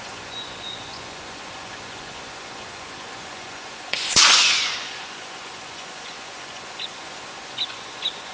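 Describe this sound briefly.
A single shot from a Weihrauch HW100 .22 pre-charged pneumatic air rifle.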